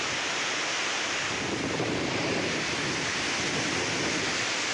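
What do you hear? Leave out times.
Typhoon wind and rough, churning harbour water: a steady rush of wind and breaking waves.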